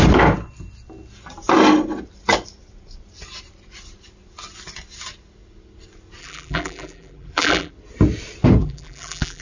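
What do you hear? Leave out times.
Knocks, clinks and scrapes of the rusty steel case and parts of an antique clockwork spit jack being handled and taken apart by hand, in scattered bursts.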